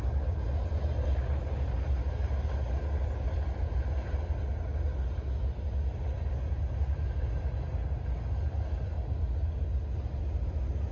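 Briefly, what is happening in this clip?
Freight train rolling past: a steady, loud rumble of railcars on the rails.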